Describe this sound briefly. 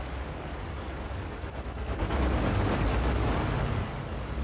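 A cricket trilling.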